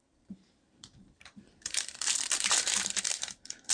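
Foil wrapper of a 2022 Bowman Draft trading-card pack crinkling and tearing as it is pulled open by hand, starting about two seconds in after a few faint clicks.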